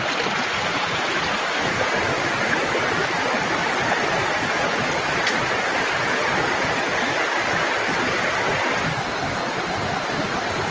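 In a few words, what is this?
stream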